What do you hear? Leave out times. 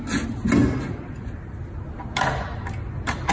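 Several sharp clicks and knocks.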